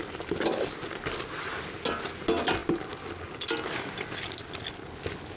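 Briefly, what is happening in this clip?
Metal spoon stirring and scraping through a pot of braising pork legs in thick sauce, clinking against the pot several times.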